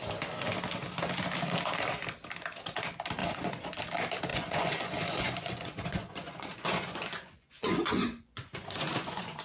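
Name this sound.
plastic sleeve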